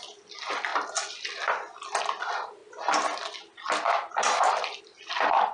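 Wooden spoon stirring thick vegetable stew and frozen peas in a stainless steel mixing bowl: wet squelching and scraping in repeated strokes, with one sharper knock near the end.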